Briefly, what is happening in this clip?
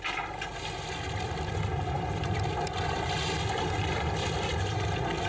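Fishing boat's engine running steadily, a constant drone.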